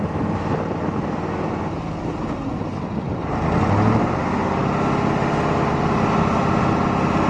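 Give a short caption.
Eight-cylinder Mercedes diesel engine of a John Deere 350C articulated dump truck running steadily.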